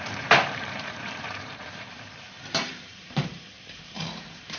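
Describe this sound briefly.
Cumin seeds rattling as they are shaken from a jar over a simmering pot.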